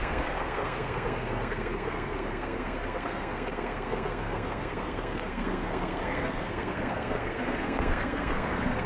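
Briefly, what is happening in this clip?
Creek water running over rocks: a steady, even wash of flowing water.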